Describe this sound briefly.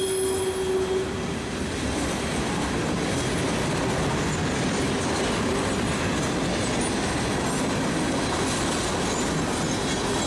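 Freight cars of a passing train (loaded bulkhead flatcars and gondolas) rolling by at close range: a steady rumble of wheels on rail.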